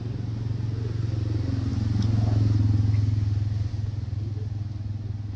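A motor vehicle engine passing by: a steady low hum that grows louder to a peak about halfway through, then fades away.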